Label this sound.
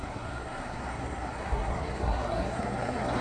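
car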